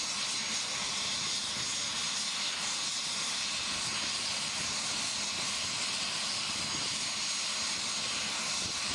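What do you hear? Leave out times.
AgustaWestland AW139 air ambulance helicopter running on the ground with its rotor turning: a steady turbine whine over the even rush of rotor and engine noise.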